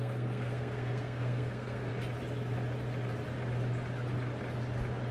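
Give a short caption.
Steady low hum with faint trickling water running continuously.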